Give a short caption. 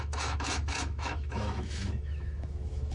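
Steel fuel-line flare nut being worked loose by hand from the fuel pump hanger on a Nissan Gloria's fuel tank.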